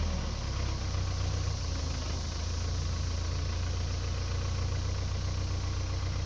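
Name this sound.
backhoe engine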